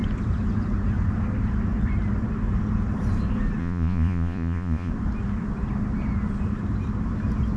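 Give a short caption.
Open-water ambience: a steady low hum.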